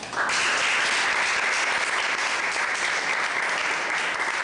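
Audience applauding, starting suddenly about half a second in and holding steady and loud.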